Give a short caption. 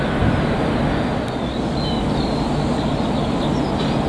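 Jet airliner engines.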